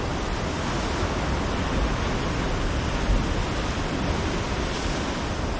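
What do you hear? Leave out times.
Ocean surf breaking on a rocky lava shoreline.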